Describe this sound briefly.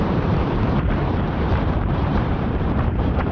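A car's engine running as it drives through traffic.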